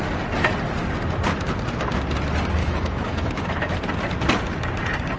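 Shopping cart wheels rolling across parking-lot asphalt, a steady rattling rumble with a few sharp clacks from the cart.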